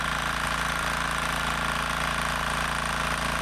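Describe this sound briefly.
Walk-behind tractor's engine running steadily under load while it drives a rotary tiller through the soil.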